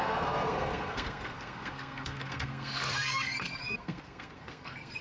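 Footsteps on a wooden porch and a house door being opened, with several sharp clicks and knocks. A rushing noise fills the first second, and a short high squeal rises about three seconds in.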